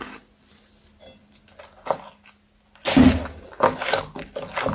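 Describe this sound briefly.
Silicone spatula stirring and folding thick slime full of foam beads in a bowl.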